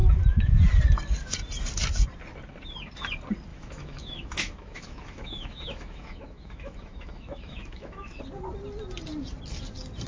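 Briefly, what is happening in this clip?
Fish being scaled with a large knife.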